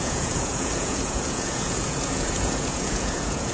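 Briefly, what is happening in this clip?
Steady rush of wind over the microphone and tyre noise on rough asphalt, from a camera mounted on a moving bicycle.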